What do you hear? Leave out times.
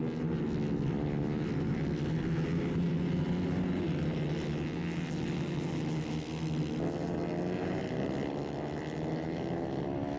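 Engines of several 150 Kayak class racing karts, revving up and down as they race past, with a few different engine pitches overlapping.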